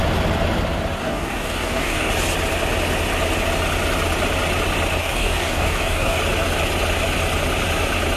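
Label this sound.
truck engine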